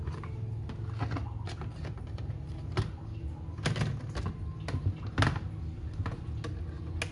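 Irregular clicks and knocks of a laptop's plastic chassis and motherboard being handled and shifted by hand, the loudest knocks about three and a half and five seconds in, over a steady low hum.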